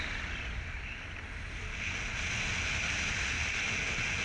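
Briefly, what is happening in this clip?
Electric motor and propeller of an FPV model plane running steadily at high throttle.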